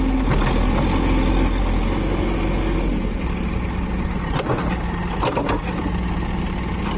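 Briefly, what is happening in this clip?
Backhoe loader's diesel engine running at steady revs under load.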